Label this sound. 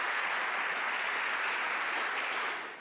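audience applause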